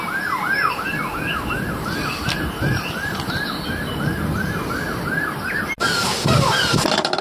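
A high whooping whistle, rising and falling about three times a second, repeats evenly for some six seconds. Near the end come a few loud knocks.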